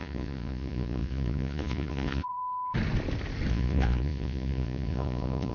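Santa Cruz Bronson mountain bike rolling fast down a dry, rocky dirt trail: wind rushing over the microphone and the tyres and frame rattling over stones. About two seconds in, all of it cuts out for half a second under a steady beep, a censor bleep.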